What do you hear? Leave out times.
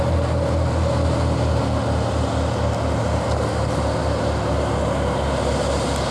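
An engine running with an even low throb and a steady whining tone, growing gradually louder.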